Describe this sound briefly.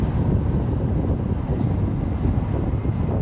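Motorcycle riding through street traffic, its engine and road noise a steady low rumble. Vehicle horns give about five short toots.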